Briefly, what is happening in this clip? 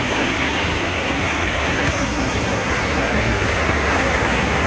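Ocean surf breaking and washing on a rocky sand beach: a steady, even rush with no separate wave crashes standing out.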